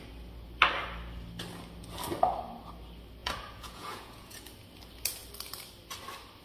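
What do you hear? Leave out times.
Kitchen handling sounds while seasoning chicken in a frying pan.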